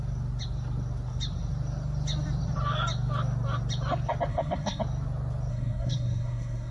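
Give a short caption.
Chickens clucking.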